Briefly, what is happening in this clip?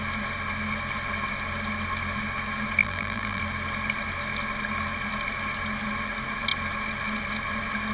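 Small gasoline engine driving a highbanker's water pump, running steadily at constant speed.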